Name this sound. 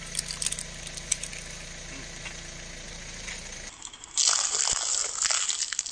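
crushing cones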